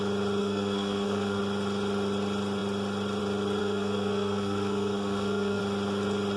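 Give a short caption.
Split-phase induction motor running steadily at full speed, a constant electrical hum.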